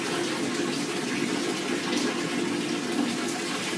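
Bath tap running steadily, water filling a tub with an even hiss.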